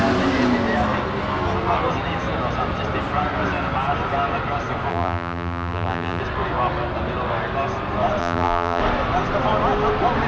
British Motorcycle Grand Prix 2004 ... qualifying part two ... one point stereo mic to minidisk ...